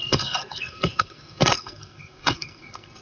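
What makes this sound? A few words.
machete chopping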